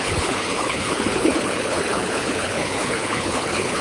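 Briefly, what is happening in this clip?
Steady rushing of a mountain stream, with a few brief knocks along the way.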